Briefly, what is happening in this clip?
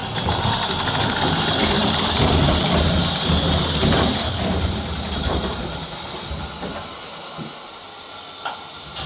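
Roundhouse live steam model locomotive running on tinplate O gauge track: steam hissing over the low rumble of its wheels on the rails.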